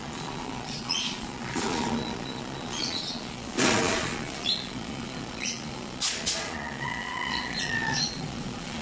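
Galvanized wire cage panels clinking and rattling as they are laid and shifted by hand, loudest in a short scraping rattle about four seconds in, with a few sharp clicks a couple of seconds later. Birds chirp in short calls in the background.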